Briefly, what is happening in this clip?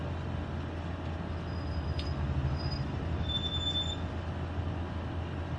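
A person eating fried chicken wings by hand, chewing with a few sharp clicks, over a steady low hum that runs throughout.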